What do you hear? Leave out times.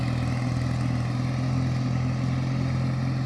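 Allis-Chalmers T816 garden tractor's engine running steadily under load while mowing with its 48-inch mower deck engaged.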